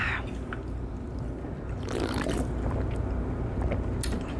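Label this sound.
drink can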